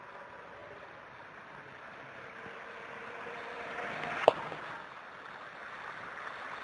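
Muddy floodwater rushing over a pavement and street, a steady washing noise that grows louder as it goes, with one sharp click about four and a half seconds in.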